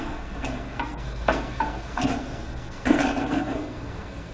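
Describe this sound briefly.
Spoon stirring thin tomato sauce in a small metal pan, clicking and scraping irregularly against the pan's sides and bottom.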